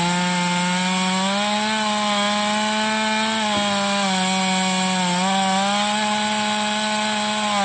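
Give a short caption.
Two-stroke gas chainsaw running at full throttle while cutting through a 10-inch log.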